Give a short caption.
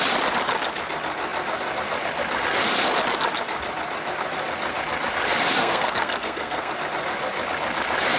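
LEGO City Passenger Train (set 60197) running on plastic track.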